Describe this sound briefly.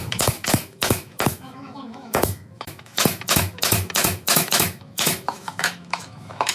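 Pneumatic nail gun firing a quick series of nails into pallet-wood boards.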